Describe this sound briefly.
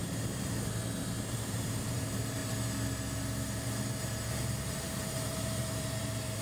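AS350 Squirrel helicopter in flight, heard from the cabin.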